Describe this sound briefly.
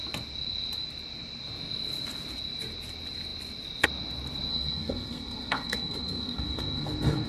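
A steady high-pitched tone runs throughout, with a few sharp clicks of metal tools being set down and handled on a wooden workbench.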